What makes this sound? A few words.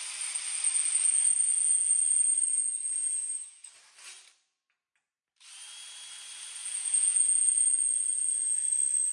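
power drill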